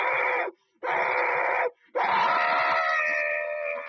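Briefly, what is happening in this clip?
A person's voice screaming: three short screams with gaps between them.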